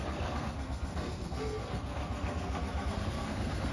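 Engine of a 1903 George Richards veteran car running with a steady low chugging as the open car creeps along in slow traffic.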